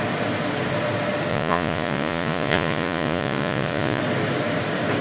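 Wooden spatula stirring chunks of meat in a steel wok, with a couple of light knocks against the pan over a steady rushing noise.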